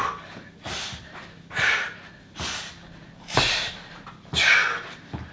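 A man breathing hard from strenuous exercise: forceful, rasping puffs of breath about once a second, out of breath.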